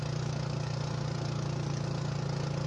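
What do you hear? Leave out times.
Motorcycle engine of a motorized tricycle running steadily under way, heard from inside the sidecar.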